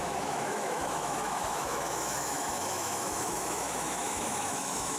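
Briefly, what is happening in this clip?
On30 gauge model train running on the layout, a steady rolling noise of wheels on track.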